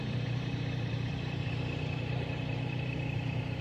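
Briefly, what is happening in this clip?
An engine running steadily at constant speed nearby, a low drone with a thin high whine over it.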